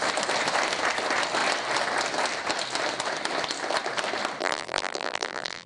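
Audience applauding. The clapping thins out and dies away near the end.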